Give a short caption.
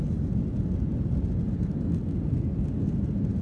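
Steady, loud cabin noise of a Boeing 737-800 on takeoff: CFM56 engines at high thrust and rushing air, heard from inside the cabin.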